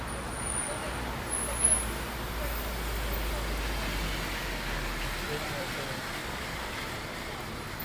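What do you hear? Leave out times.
City street traffic noise.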